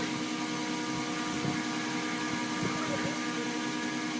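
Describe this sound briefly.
Steady mechanical hum of running machinery, made of several constant tones, with faint distant voices now and then.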